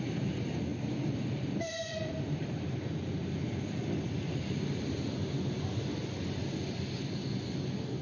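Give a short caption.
EP2D suburban electric train running past at close range, with a steady rumble of wheels on rails and a motor whine that falls in pitch.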